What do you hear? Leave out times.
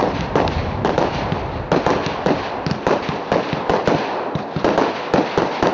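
Fantazia Z Wars 100-shot fireworks cake firing.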